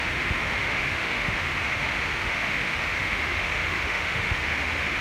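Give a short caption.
Steady hiss of background noise.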